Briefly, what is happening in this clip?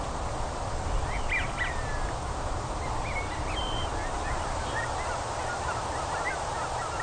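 A distant flock of geese calling, a steady chattering chorus with occasional single, higher calls standing out.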